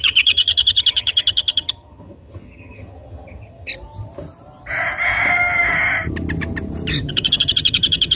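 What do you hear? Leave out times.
Scaly-crowned babbler (asi topi sisik) singing. It gives three bouts of rapid repeated notes that rise in pitch.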